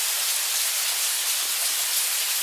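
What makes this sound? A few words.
rain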